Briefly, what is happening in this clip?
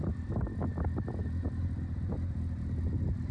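Honda CBR600F4's inline-four engine idling steadily.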